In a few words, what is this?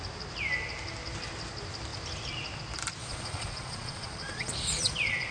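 monkey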